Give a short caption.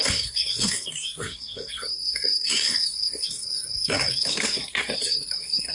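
Insects chirping steadily in a fast pulsing trill, with a thin steady high whine above it. Under it come irregular knocks and rustles as cut sugarcane pieces are picked up, knocked together and packed into sacks.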